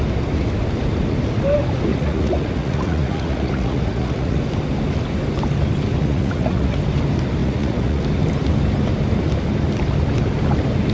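Harbour ambience: a steady low rumble of wind and water, joined about four and a half seconds in by a faint, steady engine hum.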